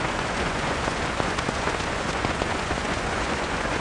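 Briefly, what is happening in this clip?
Steady, fine crackling hiss with a faint low hum underneath and no distinct events: the background noise of an old film soundtrack.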